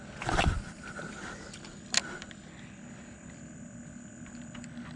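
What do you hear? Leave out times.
Steady low hum, most likely a boat motor running across the water, under the sounds of a rod and reel being handled.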